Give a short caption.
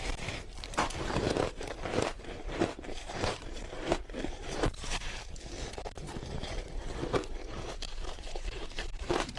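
Loud crunching and crackling of crumbly frozen frost ice being bitten and chewed, a dense, continuous run of crunches with no pause.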